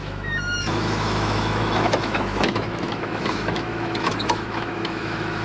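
Backhoe's diesel engine running under load while its bucket digs into the soil, with scraping and knocks of dirt clods. The sound steps up in loudness about a second in.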